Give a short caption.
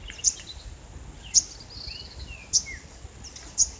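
Birds chirping and singing over one another.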